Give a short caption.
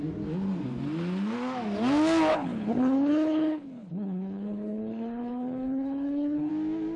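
Rally cars, among them BMW E30 3 Series, driven hard one after another on a loose gravel stage: engines revving with the pitch climbing through each gear and dropping at the shifts, with tyres skidding on the gravel. The sound breaks off sharply several times as one car gives way to the next.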